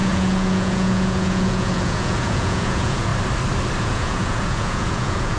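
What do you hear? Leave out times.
Audi S3's turbocharged 2.0-litre four-cylinder pulling hard in a roll race, heard inside the cabin.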